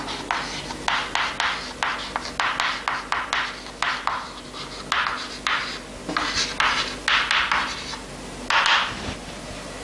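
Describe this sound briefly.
Chalk writing on a chalkboard: quick taps and short scratches as the letters go on.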